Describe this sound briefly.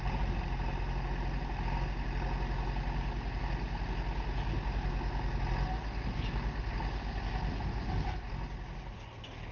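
JCB 3DX backhoe loader's diesel engine running steadily under load while it digs earth with its backhoe.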